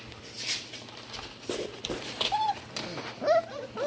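Young standard poodle puppies giving a few short, high whimpers and squeaks, mostly in the second half, with soft scuffling clicks in between.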